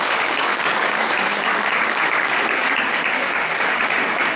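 An audience applauding, many hands clapping in a dense, steady round.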